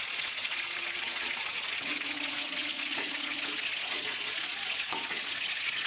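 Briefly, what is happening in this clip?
Marinated chicken pieces frying in hot oil in a pan, a steady, even sizzle.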